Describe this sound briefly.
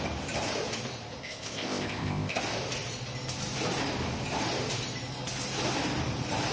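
Transfer stamping press line running: a steady machine hum under rapid, continual metallic clinking and clattering of the sheet-metal parts and tooling.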